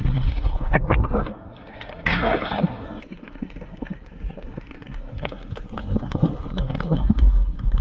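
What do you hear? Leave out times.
Underwater water noise around a diving spearfisher's camera.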